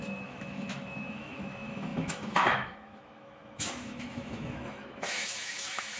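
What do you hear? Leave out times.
Tube laser cutting machine cutting a steel U-channel: a loud steady hiss from the cutting head's gas jet as it cuts, starting and stopping in several bursts.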